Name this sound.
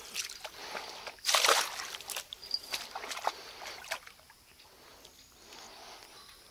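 water splashing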